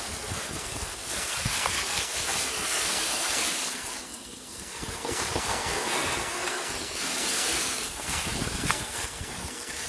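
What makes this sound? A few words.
hose spray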